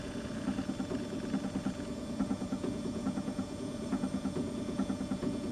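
Stepper motors of a home-built laser cutter stepping very slowly, a faint steady hum with quick, even pulses; the step delay has been lengthened so the laser can burn through the paper.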